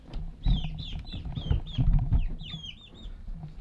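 Young chickens peeping in a brooder: a quick run of short, high chirps that fall in pitch, several a second. Low thumps and rustling are mixed in, loudest around the middle.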